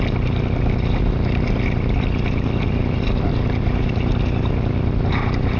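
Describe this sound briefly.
Kayak being paddled: repeated splashes of the paddle blades dipping into the water over a steady low rush of water.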